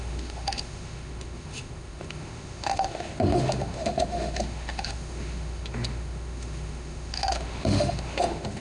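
Plastic labware handled on a benchtop: pipets and dropper bottles picked up and set down around a well plate, giving a few short clicks and knocks with a brief ring. They come about three seconds in and again as a cluster near the end.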